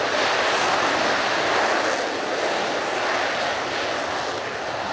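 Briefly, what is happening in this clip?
Twin J79 turbojets of an F-4EJ Kai Phantom II at full takeoff power.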